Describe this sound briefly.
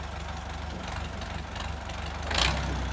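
Massey Ferguson EX50 tractor-loader engine running steadily as its front-loader bucket is lowered.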